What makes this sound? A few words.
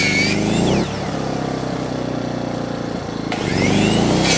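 chainsaw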